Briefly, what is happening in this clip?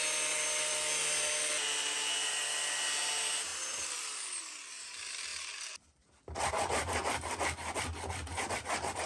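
Angle grinder cutting through a PVC pipe.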